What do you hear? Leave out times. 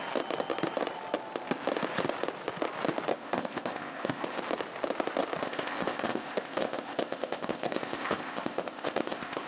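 Fireworks display.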